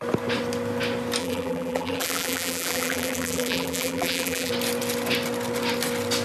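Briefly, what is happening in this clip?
Scattered light clicks, taps and knocks of kitchen handling over a steady low hum.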